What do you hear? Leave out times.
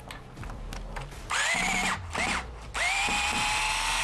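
Cordless electric screwdriver with a 3 mm hex bit backing screws out of a differential case cover.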